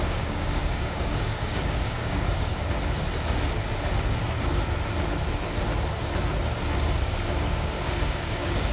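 Steam locomotive 477.043 'Papoušek' working at low speed, a loud, steady hiss of escaping steam over a low rumble.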